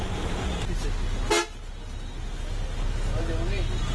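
Steady engine and road noise from a vehicle on the move, broken by a short sharp click about one and a half seconds in. After it comes busy street traffic noise with a short vehicle horn toot near the end.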